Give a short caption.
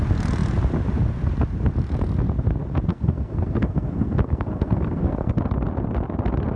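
Road and wind noise of a moving car, with wind buffeting the microphone.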